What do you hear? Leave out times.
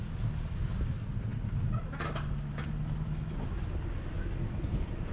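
A 4x4's engine running steadily at low trail speed, with a steady low drone and a few short knocks and rattles from the vehicle rolling over the rough dirt trail.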